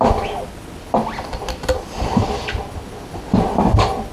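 Metal parts of a steel hydraulic cylinder knocking and clanking as the rod end and gland are twisted and worked by hand to free the gland from the barrel: a sharp knock with a short ring, another about a second later, and a quick cluster of knocks near the end.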